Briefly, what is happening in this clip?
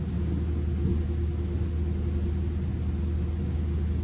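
Diesel engine of a Kobelco crawler excavator running under working load as it digs rubble and swings to a dump truck, a steady low drone that dips and comes back a few times, with a few faint knocks of rock.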